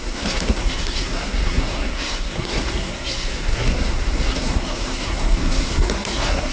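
Mountain bike riding a dirt singletrack: steady tyre rumble with wind buffeting the microphone, and a few sharp clicks and rattles from the bike, two of them close together near the end.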